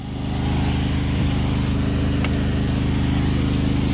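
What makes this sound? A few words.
impact wrench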